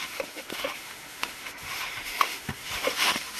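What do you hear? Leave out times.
Bursts of scraping and rustling with scattered sharp clicks, from a gloved hand working inside a car's front wheel arch.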